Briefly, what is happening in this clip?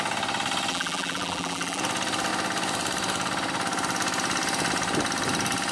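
Single-cylinder diesel engine of a two-wheel hand tractor running steadily under load as it pulls through a flooded rice paddy.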